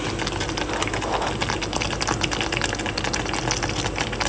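Risotto bubbling in a small saucepan on the heat: a faint, rapid patter of small pops as bubbles burst through the food.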